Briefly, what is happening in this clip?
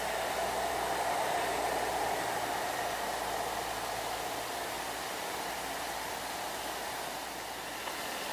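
Heavily loaded light trucks' diesel engines running as they pass close by, with a steady hiss of road and tyre noise.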